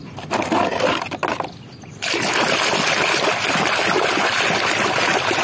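Muddy water splashing and sloshing as a hand scrubs a plastic toy locomotive under the surface: a few short splashes, then continuous splashing from about two seconds in.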